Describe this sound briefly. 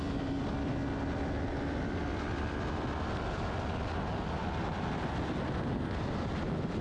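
Kawasaki Ninja 400's parallel-twin engine running hard at racing speed, its pitch rising and falling with the throttle and gears, under heavy wind noise on the bike-mounted camera.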